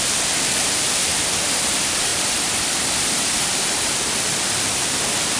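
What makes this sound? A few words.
stream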